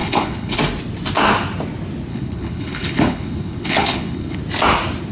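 Kitchen knife chopping onions on a cutting board: about seven separate, irregularly spaced strikes, the loudest about a second in.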